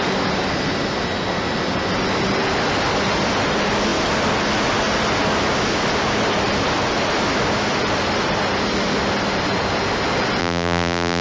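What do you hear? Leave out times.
Electric motor and 12x8 propeller of a radio-controlled flying wing in flight, heard close up from the airframe: a steady loud drone of the propeller with a faint high whine that shifts slightly as the throttle changes, over air rushing past.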